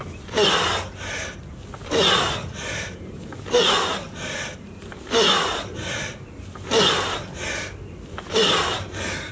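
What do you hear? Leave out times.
A man's heavy breathing during a set of barbell thrusters.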